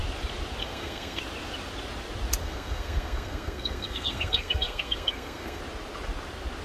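Small birds twittering faintly in two quick runs of short high chirps, over a low wind rumble on the microphone. About two and a half seconds in, one sharp click, the snip of pruning shears through a rose stem.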